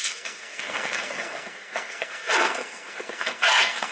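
Rustling and handling of a black leather handbag as it is opened and searched by hand, with a few short scraping sounds, the loudest near the end.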